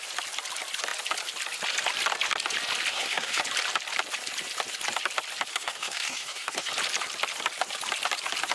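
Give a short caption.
Lake water splashing and crackling against a plastic kayak's hull and paddle as it is paddled along, a dense, steady crackle with no pauses.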